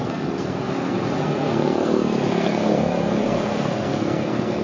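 A motorbike engine running, growing louder to a peak about midway and then easing off, as a motorbike passes on the street.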